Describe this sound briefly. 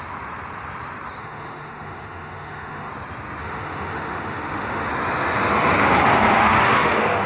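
Jet airliner's engines running as it rolls out along the runway after landing.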